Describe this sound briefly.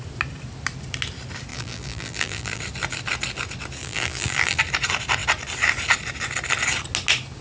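Small plastic pots of pink glitter powder being handled and opened, with scattered plastic clicks and scrapes, and a soft hiss as the glitter is shaken out onto the slime.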